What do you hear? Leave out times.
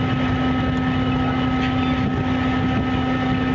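Fishing vessel's engine running at a steady speed: a loud, unchanging drone with a constant hum over it.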